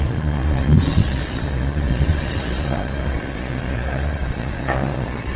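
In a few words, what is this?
freight train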